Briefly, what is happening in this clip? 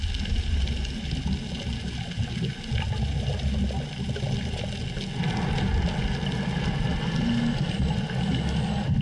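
Muffled underwater noise through a camera housing.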